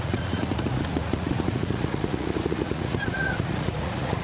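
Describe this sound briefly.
Trials motorcycle engines running at low revs, over the steady rush of a rocky stream.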